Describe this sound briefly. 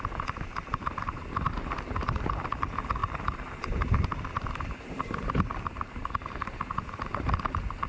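Mountain bike ridden fast down a dirt trail, its chain, frame and wheels rattling and clicking steadily over the bumps, with irregular low thumps from the rough ground and wind on the microphone.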